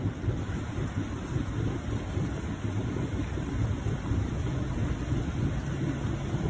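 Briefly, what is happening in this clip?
Rainwater gushing from a drain pipe outlet and splashing onto wet concrete, a steady rushing splash.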